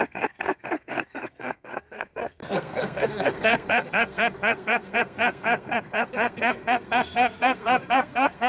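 A man imitating a duck's quacking with his voice: a long, even run of short quacks, about four to five a second, getting louder about two and a half seconds in.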